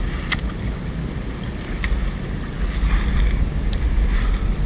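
Water lapping and splashing against the hull of a small open boat, over a steady low rumble, with a couple of faint clicks about a half and two seconds in.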